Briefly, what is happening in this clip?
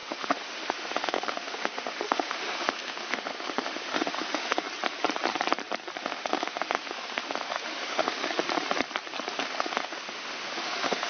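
Steady rain falling on leaves, with many sharp individual drop hits scattered throughout.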